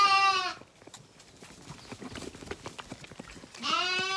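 Zwartbles lambs bleating at bottle-feeding time: two long bleats, one right at the start and another about three and a half seconds in, each rising slightly and then falling. Faint rustling in the straw between them.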